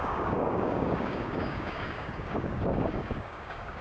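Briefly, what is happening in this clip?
Freight train of covered grain hopper cars rolling past, a steady rumble of steel wheels on rail.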